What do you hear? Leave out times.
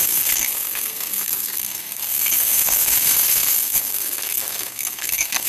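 Vacuum cleaner running in repeated back-and-forth strokes.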